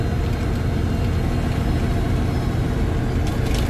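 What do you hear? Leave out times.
A car driving, with a steady low engine hum and road noise and a few faint clicks.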